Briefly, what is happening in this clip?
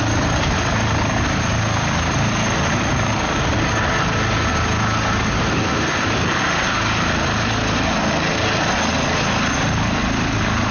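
Airbus H160 helicopter hovering low during takeoff: a loud, steady beat from its five-blade main rotor under a constant high whine from its twin turboshaft engines and Fenestron ducted tail rotor.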